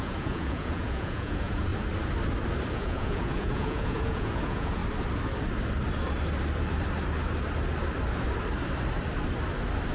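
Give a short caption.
City road traffic: cars and vans passing through a junction, a steady low rumble of engines and tyres.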